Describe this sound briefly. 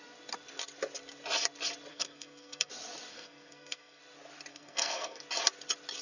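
Steel scribe scratching lines into a steel circular saw blade along a metal ruler, in short scraping strokes, with sharp clicks as the ruler and tools tap against the blade and bench.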